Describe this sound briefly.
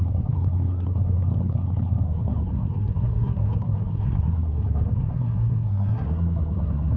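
C2 Corvette Sting Ray's V8 idling loudly through its side-pipe exhausts just after a cold start.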